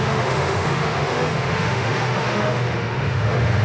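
Engines of demolition derby pickup trucks running loud and steady in the arena, with a heavy low engine note.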